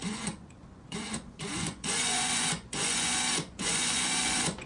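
DeWalt 12V Xtreme screwdriver's motor running a Phillips bit unloaded, feathered on the trigger: faint, wavering at first, then about two seconds in three louder, steady runs of roughly a second each with short breaks between.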